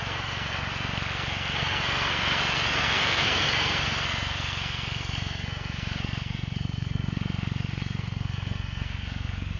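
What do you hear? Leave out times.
A motor's low rumble grows steadily louder.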